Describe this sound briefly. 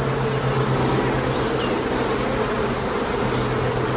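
Swarm of honeybees buzzing in a steady hum around an open hive as they are brushed off a honey frame.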